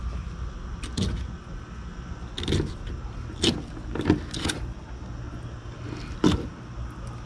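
Knife cutting and scraping at the tail of an alligator gar through its hard, scaled skin: about six short sharp scrapes and cracks spread out over a low steady hum.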